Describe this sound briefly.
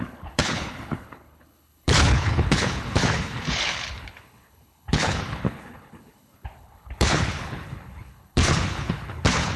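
Aerial firework shells bursting in quick succession.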